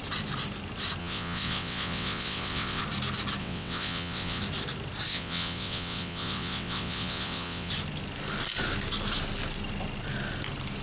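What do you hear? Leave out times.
Marker nib scratching and rubbing on cardstock in many quick short strokes while shading.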